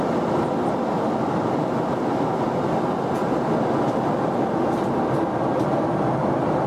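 Steady in-flight cabin noise of a Boeing 777-300ER at cruise: an even rush of airflow and engine rumble, cutting in abruptly just after the start.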